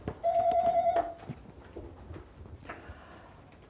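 A brief high-pitched squeak lasting under a second, steady with a slight waver and a drop in pitch as it ends. It is followed by a few light clicks and knocks of handling at the desk.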